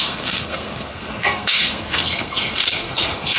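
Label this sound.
vegetable cutting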